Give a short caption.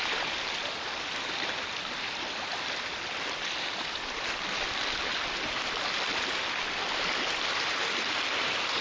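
Steady hiss and trickle of lake water along a kayak's hull as it moves, with scattered faint splashes.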